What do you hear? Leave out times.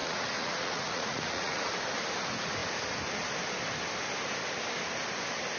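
Several small waterfalls pouring over a rock ledge into a shallow pool: a steady rush of falling and splashing water.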